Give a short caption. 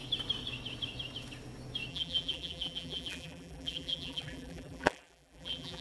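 American Bulldog puppies yapping in quick runs of high-pitched yips while they tug at a rag.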